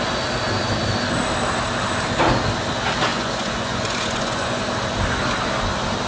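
5-axis CNC machine milling a billet crankshaft: a steady mechanical running noise with a faint high whine, and one sharp clank about two and a half seconds in.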